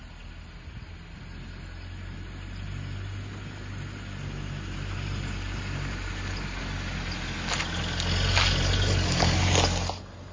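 Land Rover Series 3's 2.25-litre petrol four-cylinder engine running as the vehicle approaches and drives past. It grows louder, with tyres crackling over the gritty track at its loudest about seven and a half to nine and a half seconds in, then drops away suddenly, leaving a fainter engine hum.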